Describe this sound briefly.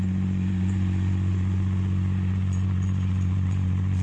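Diesel engines of dump trucks and heavy machinery running steadily close by, a loud, deep, even engine hum.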